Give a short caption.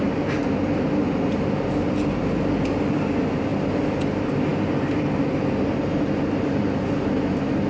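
Steady mechanical hum and hiss of running room equipment such as an air conditioner or fan, with a few faint light clicks.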